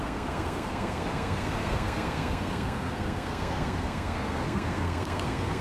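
Steady road traffic noise, an even rush without distinct events.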